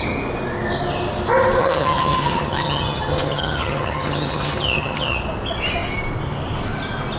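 Birds chirping and calling, with two clear down-slurred chirps about four and a half to five seconds in. About a second in comes one louder, short animal call.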